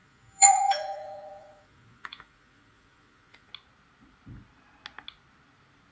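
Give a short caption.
Sony Ericsson K530i mobile phone sounds.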